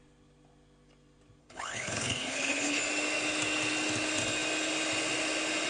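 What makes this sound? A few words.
hand mixer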